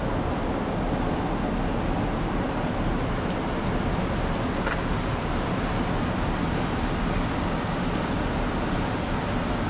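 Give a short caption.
Steady rushing background noise, with a few faint crackles from a small wood fire.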